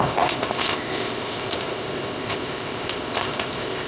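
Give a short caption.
Handling noise from a smartphone being moved and laid down on a pack of photo paper.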